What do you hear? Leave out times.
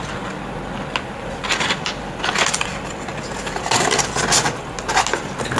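Origami paper being folded and creased by hand: irregular crinkles, rustles and small sharp crackles of the sheet, coming in busy spells.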